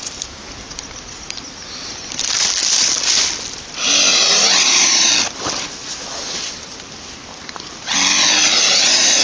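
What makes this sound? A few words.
swan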